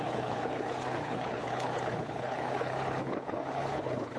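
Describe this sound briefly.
ATV (quad) engine running at a steady pitch as the quad is ridden along a dirt trail.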